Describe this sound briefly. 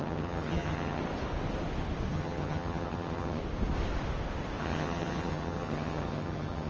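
Ocean surf surging and washing against a rock ledge, with wind buffeting the microphone as a steady low rumble.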